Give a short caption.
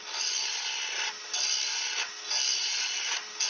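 Turning tool cutting the inside of a wooden bowl spinning on a wood lathe: a loud scraping rush of shavings peeling off, in repeated passes.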